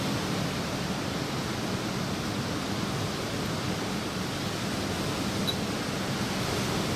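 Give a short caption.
Steady, even rush of water, with no single drips, splashes or wave swells standing out.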